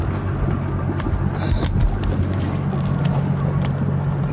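Yamaha outboard motor running at low speed as a bass boat comes off its trailer and backs away from the ramp: a steady low hum, with a couple of brief knocks partway through.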